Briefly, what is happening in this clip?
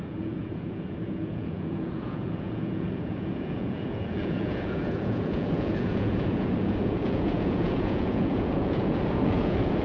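A low, steady rumble with a few held low tones, slowly swelling in loudness, train-like in character.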